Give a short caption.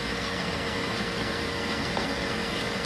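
Steady mechanical hum with a few level tones running through it, like a room appliance or fan, with a few faint clicks scattered through.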